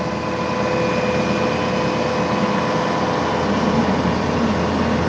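Langmuir Systems MR-1 CNC mill taking a cut in mild steel with a carbide end mill spinning at 5,000 RPM, with mist coolant blowing. A steady, loud cutting noise with a constant tone in it.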